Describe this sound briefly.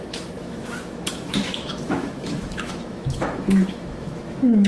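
Close-miked wet eating sounds: chewing, lip smacks and scattered sticky clicks as sauce-coated seafood-boil food is dipped and eaten by hand.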